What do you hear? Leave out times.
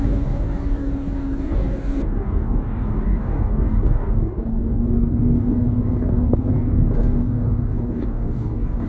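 Corvette V8 engine and road noise heard from inside the cabin while cruising at highway speed.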